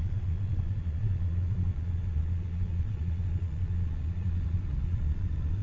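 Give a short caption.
Steady low rumble of a truck on the move, engine and road noise with no distinct pitch.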